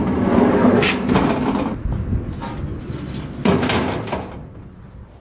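Corrugated tin roofing sheets sliding, scraping and rattling as they are shifted. The sound is loudest about a second in and again near four seconds in, then dies down.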